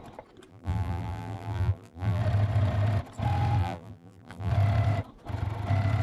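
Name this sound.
sewing machine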